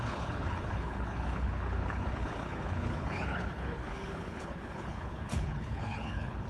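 Heavy diesel truck engine idling: a steady low rumble, with one brief sharp sound about five and a half seconds in.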